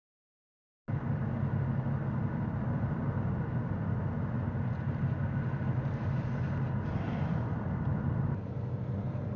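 Silence for about a second, then steady road and engine noise heard inside a moving car's cabin, a little quieter near the end.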